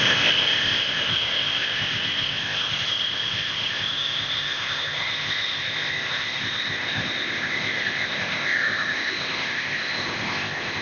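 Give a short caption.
Boeing 707's four jet engines at takeoff power through the takeoff roll.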